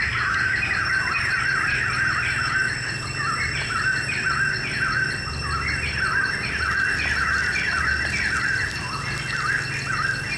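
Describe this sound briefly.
Wild birds chirping in a continuous chorus of quick, repeated high notes, with a faint steady high-pitched whine beneath.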